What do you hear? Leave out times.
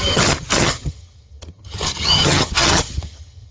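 A Milwaukee Fuel cordless impact wrench runs in about a dozen short bursts, driving lug nuts onto a wheel.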